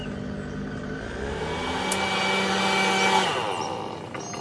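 A landscaper's small engine running steadily. Its pitch steps up about a second in and it grows louder, then the pitch drops and the sound fades toward the end.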